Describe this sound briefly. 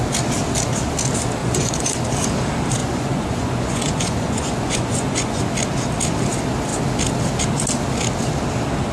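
Scissors snipping thin strips of paper.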